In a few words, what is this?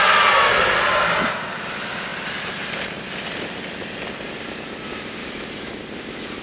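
bus engine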